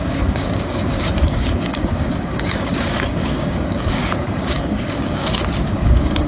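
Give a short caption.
Sheet of paper crackling and rustling as it is folded and creased by hand, a few sharper crackles standing out, over a steady low background rumble.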